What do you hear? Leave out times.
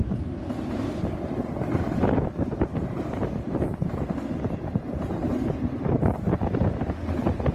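Double-stack intermodal container cars of a freight train rolling past: a steady rumble of steel wheels on rail, broken by frequent irregular clanks and knocks.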